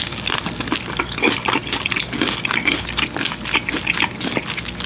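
Close-miked crunching and chewing of KFC Extra Crispy fried chicken: a crisp bite at the start, then irregular small crunches as the crust is chewed.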